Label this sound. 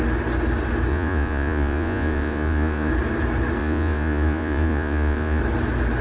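straight razor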